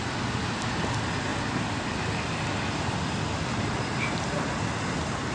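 Steady outdoor background noise: an even hiss with no distinct events, only a few faint ticks.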